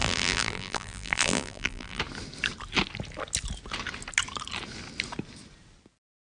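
Close-up chewing of a mouthful of rice and duck curry: irregular wet clicks and crunches, the loudest a little under one and a half seconds in, cutting off abruptly about five and a half seconds in.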